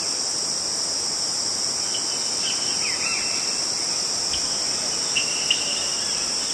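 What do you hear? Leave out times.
Steady high-pitched insect chorus in woodland.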